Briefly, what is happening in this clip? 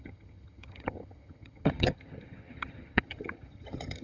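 Muffled underwater sound picked up by a submerged camera.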